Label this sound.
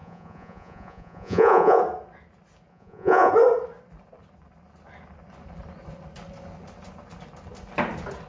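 dog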